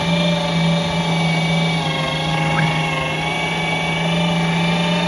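LEM Mighty Bite electric meat grinder running steadily in its stuff setting, pushing meat out through the stuffing tube into sausage casing. Its motor gives a steady, even hum with higher steady tones over it.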